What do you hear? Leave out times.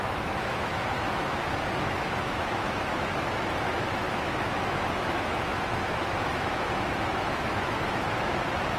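Steady rushing air noise with a faint hum, typical of the blower fans that keep an air-supported sports dome inflated, running unchanged throughout.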